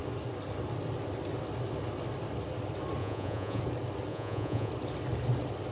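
Tap water running steadily into a sink, with a 1000-grit diamond plate scrubbed back and forth over a wet Hatahoshi natural sharpening stone to raise a slurry.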